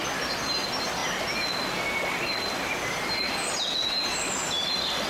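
Birds chirping and whistling in short, scattered calls at several pitches over a steady outdoor hiss. The calls grow a little louder and busier near the end.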